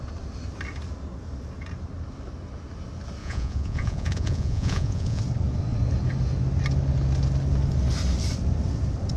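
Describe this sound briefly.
Low rumble of a moving car heard from inside the cabin.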